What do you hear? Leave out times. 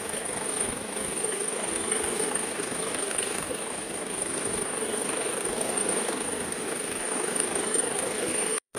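Coastguard search-and-rescue helicopter hovering close overhead: a loud, steady rush of rotor and engine noise.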